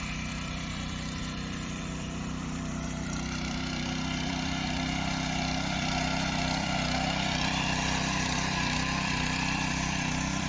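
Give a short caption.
Small engine of a power weeder (rotary tiller) running steadily under load as its tines churn soil.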